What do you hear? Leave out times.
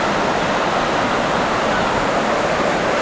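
Ocean surf on a sandy beach: a steady, even rush of breaking waves.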